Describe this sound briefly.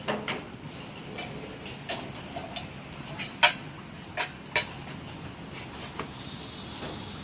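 Steady rain hiss with about a dozen irregular sharp clinks and taps scattered through it.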